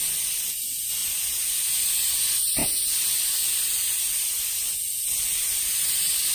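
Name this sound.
spray gun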